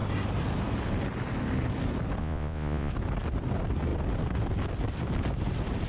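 Wind buffeting the microphone of a camera mounted on a moving car, with the Suzuki Swift Sport's engine running underneath as it drives through an autocross course.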